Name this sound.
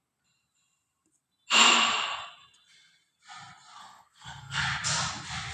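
breathing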